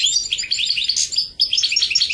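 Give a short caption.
European goldfinch singing: rapid, high twittering and trilled phrases, some ending in a quick falling note.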